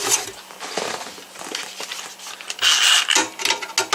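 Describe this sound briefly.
Cordless driver spinning screws out of a sheet-metal amplifier case in short runs.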